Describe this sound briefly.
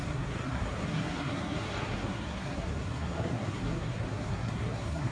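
Steady road traffic on a busy city street: the even noise of passing vehicles over a low engine rumble from heavy vehicles such as buses and lorries.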